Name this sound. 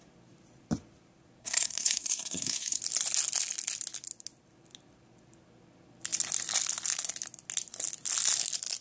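plastic wrapper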